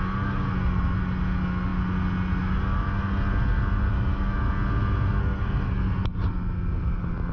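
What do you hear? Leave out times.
Polaris snowmobile engine accelerating away.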